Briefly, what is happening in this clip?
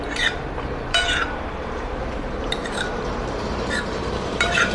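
Metal fork clinking and scraping against a ceramic plate while picking up gnocchi: about a dozen light, irregular clinks with a short ring.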